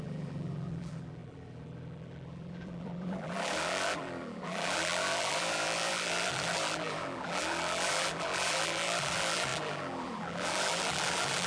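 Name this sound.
car engine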